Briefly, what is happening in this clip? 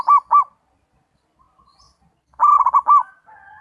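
Zebra dove (perkutut) singing.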